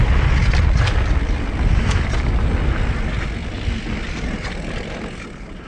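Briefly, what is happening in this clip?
Wind buffeting the camera microphone and knobby tyres rolling over dirt singletrack as a mountain bike descends, with a few sharp clicks and rattles from the bike.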